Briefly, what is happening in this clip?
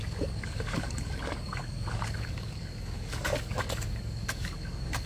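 A hoe working wet mud in a flooded rice paddy to build up the field's earthen edge: irregular wet slaps, squelches and scrapes of the blade in mud and water, with a thin steady high tone behind them.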